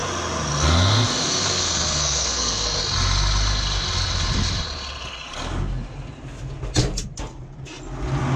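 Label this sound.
tractor engine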